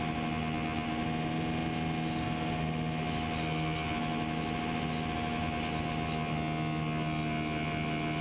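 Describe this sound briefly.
Electric motor and propeller of a HobbyZone Super Cub DSM model airplane in flight, heard from a camera strapped under the fuselage: a steady droning whine over rushing wind.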